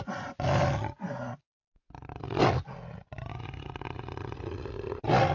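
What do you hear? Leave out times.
Jaguar roaring and growling.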